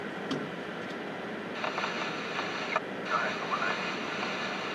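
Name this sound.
rain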